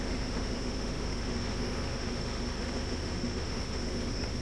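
Steady high-pitched insect chorus, one unbroken trill, over an even hiss and a low steady hum.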